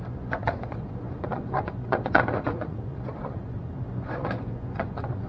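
Plastic and metal clicks and clacks as a cassette case is handled and pushed into a slot in a media machine. There is a cluster of knocks in the first half, the loudest about two seconds in, and a few more near the end, over a steady low hum.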